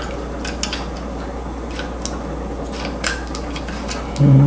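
Light, irregular clicks and ticks of small plastic and metal micro RC helicopter parts (main shaft, bearing, gears) being handled and pushed together by hand. A brief low hum of a voice comes near the end.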